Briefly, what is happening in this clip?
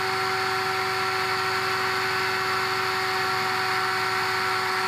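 CNC router spindle starting and running steadily at speed, a high whine with several held tones.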